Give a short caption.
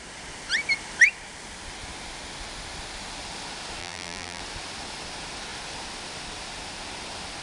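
Waterfall pouring into a pool: a steady rushing hiss of falling water.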